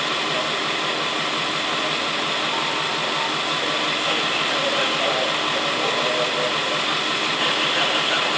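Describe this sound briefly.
An ambulance's engine idling steadily at close range, an even hum.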